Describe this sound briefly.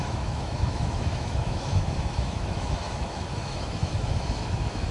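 Steady loud roar and rumble of aircraft noise on an airport apron, heavy in the low end.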